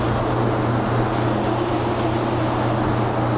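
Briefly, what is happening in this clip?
Spray-finishing rig running steadily: a continuous rushing hiss of air from the spray gun and its air supply, with a low steady hum underneath.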